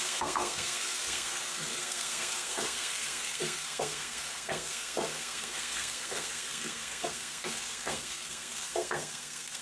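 Stir-fried vegetables and sauce sizzling in a pan as the sauce thickens, fading a little over the stretch. A utensil stirs and scrapes the pan in short strokes, about one or two a second.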